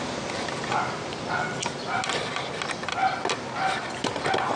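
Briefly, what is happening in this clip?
Handling noise: scattered light clicks, taps and knocks of plastic parts and a hand-held camera being moved about.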